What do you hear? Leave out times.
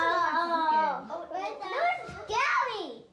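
Young children's voices: loud chattering and vocalizing.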